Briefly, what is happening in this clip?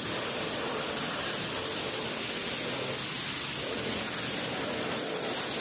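Pressure washer jet spraying mud off a 1/5-scale gas RC buggy and onto a concrete floor: a steady hissing rush of water.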